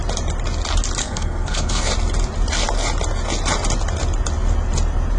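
Hockey trading cards being handled and flipped through: a run of light card flicks, clicks and paper rustles.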